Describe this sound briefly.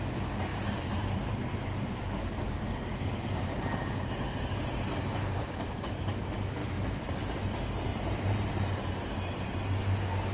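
Double-stack intermodal well cars of a freight train rolling past, a steady rumble of steel wheels on rail.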